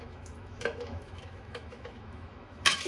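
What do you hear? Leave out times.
Light clicks and knocks as a small brush scrubs inside a clear plastic vacuum dust cup.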